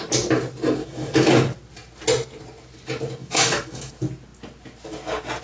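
Light metal clicks and clinks of a mower-deck brake arm, spring and bushing being handled and fitted by hand: a handful of short, separate knocks, the sharpest about three and a half seconds in.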